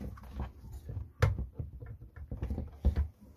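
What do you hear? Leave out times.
Plastic chainsaw handle and housing parts being handled and pressed together: a run of irregular clicks and knocks.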